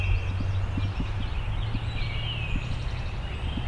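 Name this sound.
crow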